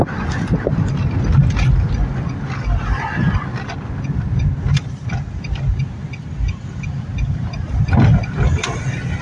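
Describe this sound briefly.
Road and engine noise of a moving car, heard from inside the cabin as a steady low rumble.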